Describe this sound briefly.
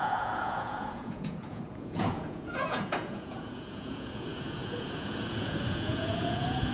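JR West 225-5100 series electric multiple unit moving through the station, its traction motor whine rising in pitch as it gets under way, over a steady rumble of wheels on rail.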